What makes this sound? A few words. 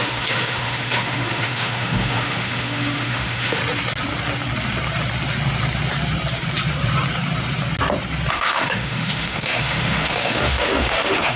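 stirring pan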